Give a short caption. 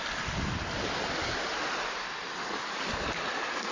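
Small surf waves washing up and back over the sand at the water's edge, with wind buffeting the microphone.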